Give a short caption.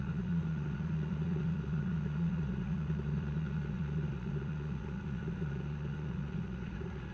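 Cessna 172's piston engine and propeller running at low taxi power, heard from inside the cockpit as a steady drone.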